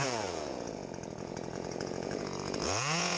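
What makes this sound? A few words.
chainsaw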